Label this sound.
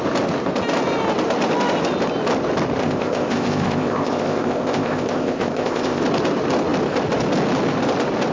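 fireworks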